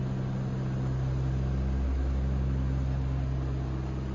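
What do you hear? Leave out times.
The twin radial engines of a Grumman Albatross running steadily as it comes in to land, heard from inside the cockpit.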